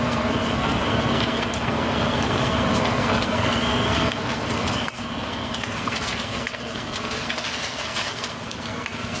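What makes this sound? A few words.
fire engine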